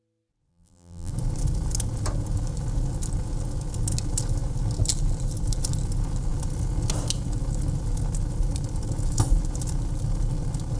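Wood fire burning, with a steady low rumble and frequent sharp crackles and pops; it fades in after about a second of silence.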